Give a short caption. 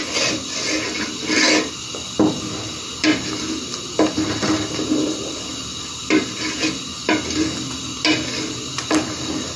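Wooden spoon scraping and knocking against the inside of a metal pot while stirring milk that is being boiled down for khoya, with irregular sharp taps now and then. The scraping clears the pot's sides of thickening milk so it doesn't stick.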